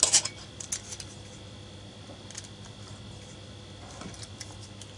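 Small metal clicks of a screwdriver working the screws of a Zero Tolerance 0350 folding knife during disassembly: a couple of sharp clicks near the start, then a few faint ticks, over a faint steady hum.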